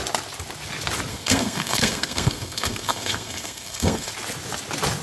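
Several sharp knocks at uneven intervals, with fainter ticks and rustling between them.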